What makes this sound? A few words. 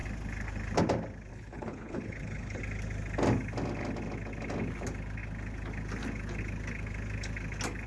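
diesel engine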